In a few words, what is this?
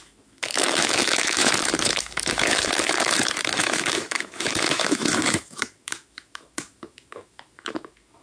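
plastic wrapper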